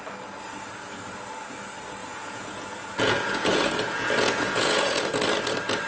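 Electric hand mixer whipping heavy cream with sugar and cocoa in a glass bowl: a steady whir that turns louder and rougher about three seconds in, as the cream thickens toward stiff peaks.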